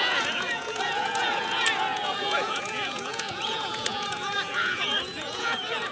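Several men's voices shouting and calling over one another on a soccer pitch, an excited babble with no single clear speaker.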